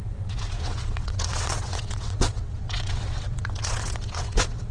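Folded embroidered net sarees rustling and crinkling as they are handled and laid in a row. Two sharp clicks, about two seconds apart, sound over a steady low hum.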